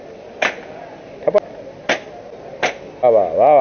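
Air rifle shots and balloons popping at a balloon-shooting stall: a series of sharp cracks, including a close double near the middle. Near the end a person's voice exclaims with rising and falling pitch.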